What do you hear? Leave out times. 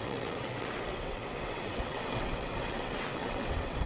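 JR Freight EH200 electric locomotive going by with a freight train of container flatcars and tank wagons, the wagon wheels clacking over the rail joints.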